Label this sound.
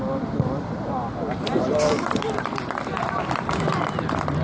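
football kick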